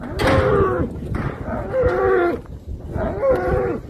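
A young bull bellowing three times, each call about a second long and rising then falling in pitch, the calls coming roughly a second and a half apart; he is calling for the cows.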